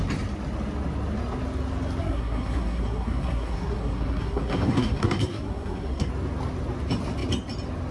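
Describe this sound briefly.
Steady drone of a shirasu fishing boat's engine and machinery.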